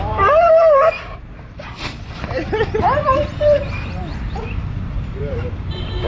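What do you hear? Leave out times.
German Shepherd whining and yelping in excitement at greeting its returning owner.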